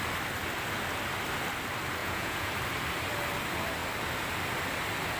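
Water pouring over a concrete weir spillway, a steady loud rush.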